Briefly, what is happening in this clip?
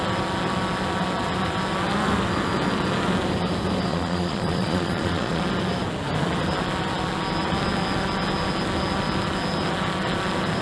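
Hubsan 109 quadcopter's motors and propellers whining steadily, heard from its onboard camera as a stack of even tones.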